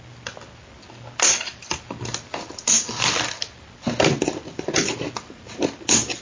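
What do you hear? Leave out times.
Plastic and cardboard doll packaging being handled and pulled apart: crinkling and crackling in irregular bursts, with sharp clicks and quiet gaps between.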